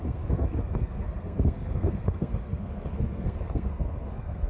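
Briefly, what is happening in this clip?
A car driving along: a steady low road rumble, with wind buffeting the microphone in irregular gusts.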